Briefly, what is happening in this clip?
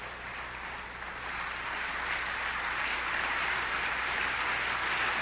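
Audience applauding and murmuring, fairly quiet and slowly growing louder.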